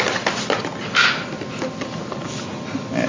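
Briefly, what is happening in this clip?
Cardboard toy packaging being opened by hand.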